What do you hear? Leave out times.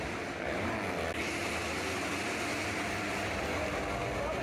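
Several dirt bike engines racing together, revving up and down as the riders go over the jumps and through the turns. A loudspeaker voice talks over them.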